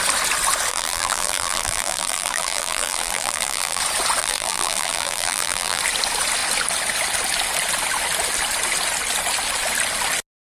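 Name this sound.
stream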